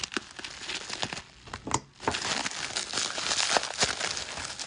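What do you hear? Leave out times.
Plastic bubble wrap crinkling and crackling as it is pulled and peeled off by hand.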